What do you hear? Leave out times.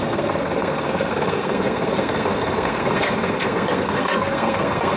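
Tractor diesel engine idling steadily.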